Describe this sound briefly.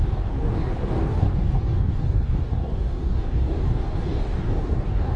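City road traffic, cars and trucks passing, under a constant low rumble of wind and road noise on a bicycle-mounted action camera's microphone.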